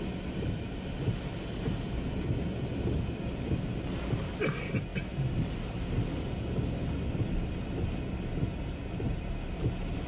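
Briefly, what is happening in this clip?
Hurricane-force wind and rain: a steady low rumble of wind buffeting the microphone, with frequent gusty peaks.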